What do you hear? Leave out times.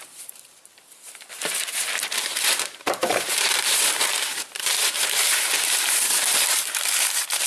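Newspaper rustling and crumpling in irregular bursts.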